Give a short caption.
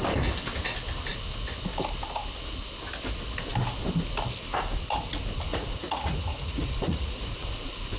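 Scattered clicks and knocks of hands working at connectors and hoses in a car's engine bay.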